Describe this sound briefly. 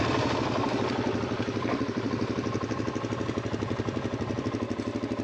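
KTM 350 EXC dirt bike's single-cylinder four-stroke engine idling with a rapid, even pulse.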